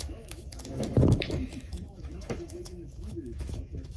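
A strip of masking tape being handled and dabbed onto a fabric blanket to lift lint: light rustles and taps, with one dull thump about a second in.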